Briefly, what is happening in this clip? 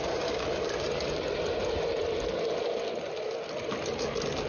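Electric motor and gearing of a garden-railway model locomotive running along the track: a steady whirring hum, with light clicks scattered through it.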